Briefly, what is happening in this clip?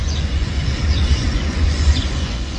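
Freight trains on the line: a receding intermodal train's rumble fades.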